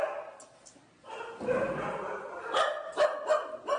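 Several street dogs barking and yipping in short bursts, with a brief lull about half a second in.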